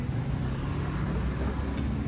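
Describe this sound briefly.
City street traffic.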